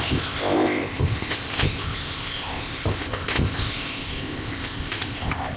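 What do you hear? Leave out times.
Whiteboard duster wiping the board clean: faint rubbing with a few light taps. Behind it runs a steady, high-pitched pulsing trill.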